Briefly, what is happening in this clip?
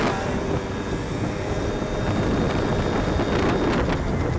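Wind buffeting the microphone of a moving moped.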